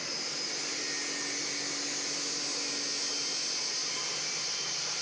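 Motor-driven stainless-steel colloid mill (nut butter grinder) running, a loud, steady whir with a strong high hiss.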